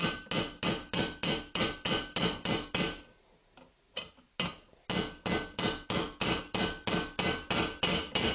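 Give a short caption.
Small hammer tapping quickly on a large steel socket, driving the outer race of a sealed swing arm bearing into a 1983 BMW R100RS swing arm.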